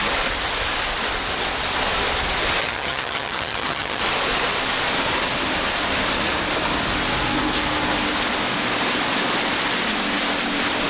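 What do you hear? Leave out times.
Outboard-powered center-console boats running fast through chop.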